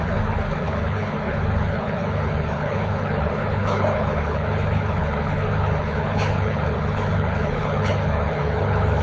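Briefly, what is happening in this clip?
Steady low roar of commercial kebab-grill equipment in a kitchen, with a few faint ticks.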